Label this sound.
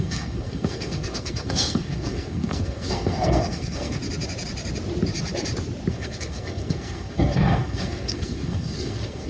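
marker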